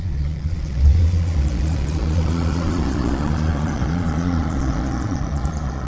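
A Jeep Wrangler driving through the intersection and away: a low rumble comes up about a second in, then its engine hum swells and fades.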